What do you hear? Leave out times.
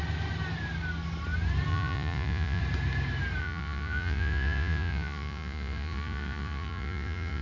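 Jeep Grand Cherokee ZJ's straight-piped 318 (5.2 L) V8 working at low speed up a steep dirt trail: a steady deep exhaust rumble.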